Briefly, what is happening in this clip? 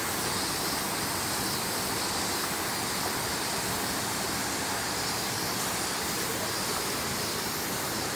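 Steady outdoor background hiss with no distinct events.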